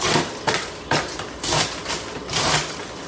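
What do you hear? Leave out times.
A wooden spoon stirring in a metal stockpot.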